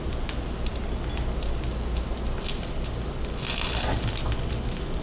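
Butter crackling in a frying pan under a grilled flatbread sandwich, with scattered small crackles throughout. A spatula moves in the pan about three and a half seconds in, and there is a short louder bump near the end.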